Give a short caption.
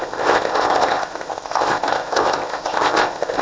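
Plastic frozen-vegetable bags crinkling and rustling as they are handled and opened, in long spells, with a couple of sharp knocks.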